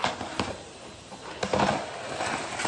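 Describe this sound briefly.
Vacuum cleaner running with its floor tool pushed over a mat and concrete, picking up light crunchy debris.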